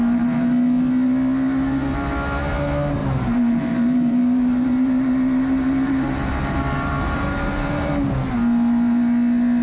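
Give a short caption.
Citroën Saxo race car's four-cylinder engine running hard, heard from inside the cabin. Its pitch climbs slowly and drops sharply several times as gears change.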